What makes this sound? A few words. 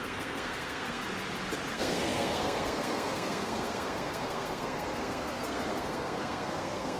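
surf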